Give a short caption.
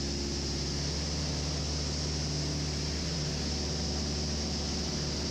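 Van's RV light aircraft's piston engine and propeller droning steadily, heard inside the cockpit under the canopy.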